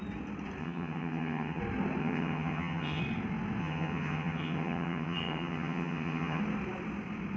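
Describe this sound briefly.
Steady low background rumble with a few faint short high tones over it.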